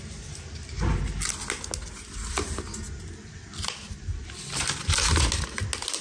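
Unboxing handling sounds: packaging and parts being moved about, with irregular sharp clicks and taps over rustling and crinkling. It starts about half a second in and is busiest and loudest a little past the middle.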